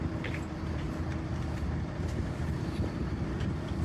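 Steady low mechanical drone with a constant hum, with a few faint clinks scattered through it.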